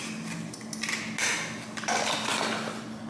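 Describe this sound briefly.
Hands handling small packaging and products: several short rustles of cardboard and paper with a few light clicks and knocks, over a steady low hum.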